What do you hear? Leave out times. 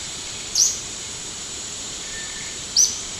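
Forest ambience: a steady high insect buzz.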